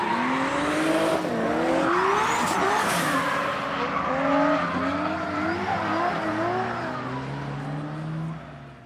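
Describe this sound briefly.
Supercharged BMW E92 M3 V8 drifting, its revs rising and falling again and again under throttle while the tyres squeal.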